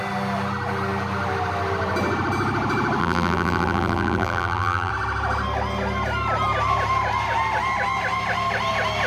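Several fire truck sirens sounding at once as the trucks pass. They shift from a fast warble to a rapid yelp, and one wail slides slowly down in pitch through the second half, over the low rumble of the truck engines.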